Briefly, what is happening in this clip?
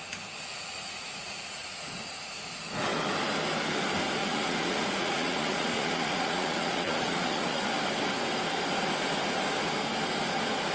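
Two gas torches burning with a steady hiss.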